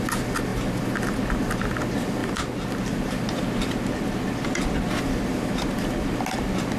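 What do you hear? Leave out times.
Small, irregular plastic clicks and taps as SATA power and data cable connectors are handled and pushed onto a 2.5-inch laptop hard drive.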